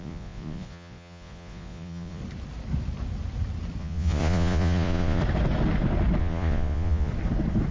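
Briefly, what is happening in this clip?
Thunderstorm: steady rain, with two loud claps of thunder.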